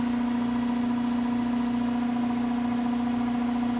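Steady mechanical hum, a constant low buzzing drone with no change in pitch or level, like a small motor or fan running. One faint, short high chirp about two seconds in.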